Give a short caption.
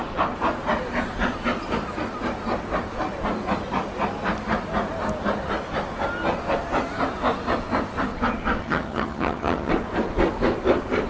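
GWR Manor-class 4-6-0 steam locomotive 7827 Lydham Manor working a train.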